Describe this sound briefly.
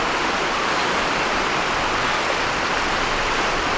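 Steady rushing of river water, an even hiss of current.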